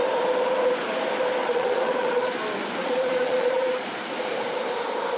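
Howler monkeys calling in a loud, unbroken chorus of overlapping calls. This is the troop's routine morning calling, not a sign that they are upset.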